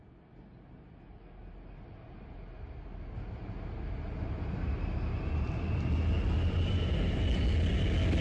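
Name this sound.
locomotive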